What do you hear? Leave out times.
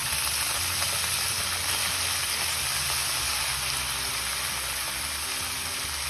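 Wet brinjal strips, straight from salted water, sizzling in hot oil in a frying pan.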